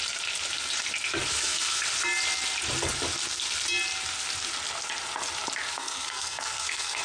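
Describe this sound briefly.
Chopped onion and rice sizzling in oil in a saucepan as the rice is toasted for risotto, with steady frying hiss throughout.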